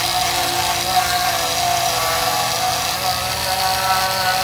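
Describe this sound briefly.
Dremel rotary tool running at high speed with an abrasive tip pressed against a metal exhaust tip, grinding off paint: a steady high whine over a hissing grind.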